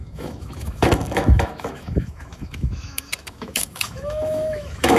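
Handling of the Apple Magic Trackpad 2 retail box: knocks and rustles of the packaging, loudest about a second in, with sharp clicks around three to four seconds in. A short pitched call sounds just after four seconds.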